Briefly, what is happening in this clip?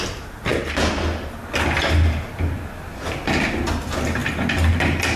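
Metal scraping, clicking and knocking as the front oil pump of a Nissan RE4R01A automatic transmission is pried and worked loose from the case with a pry bar.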